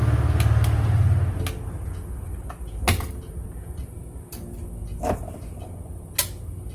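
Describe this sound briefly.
Handheld demagnetizing coil buzzing with a deep mains hum as it is worked over the cassette deck's tape heads.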